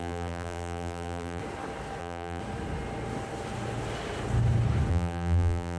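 Steady drone of a passenger ferry underway, with a faint steady hum running through it. From about two-thirds of the way in, low gusts of wind buffet the microphone.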